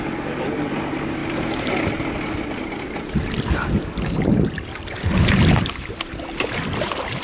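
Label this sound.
outboard motor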